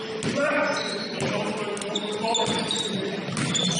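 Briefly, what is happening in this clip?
Basketball game sounds echoing in a large gym: a basketball bouncing on the hardwood floor, short high sneaker squeaks, and indistinct shouts from the players.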